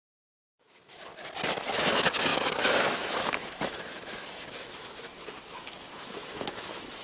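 Footsteps crunching on snow, a dense irregular crackle of short crunches that starts about half a second in and is loudest soon after.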